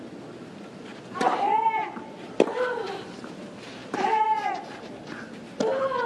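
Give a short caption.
Tennis players grunting as they hit during a rally.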